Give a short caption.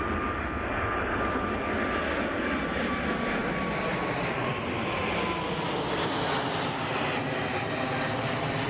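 Boeing 777-300ER's two GE90-115B turbofans at takeoff thrust as the jet climbs out overhead.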